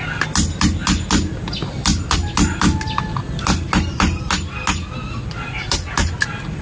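A hammer striking metal, likely a chisel into concrete to make a hole: rapid, sharp taps at about three a second, slightly uneven in spacing.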